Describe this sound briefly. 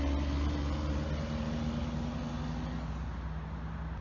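Heavy diesel trucks pulling through an intersection and passing close by, engines loud and deep.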